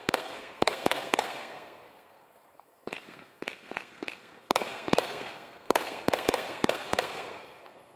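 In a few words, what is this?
firework cake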